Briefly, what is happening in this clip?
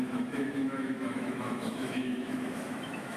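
A man's speech amplified over public-address loudspeakers in a large hall, coming in phrases with short breaks.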